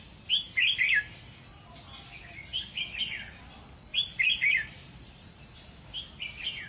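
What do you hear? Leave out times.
Red-whiskered bulbul singing.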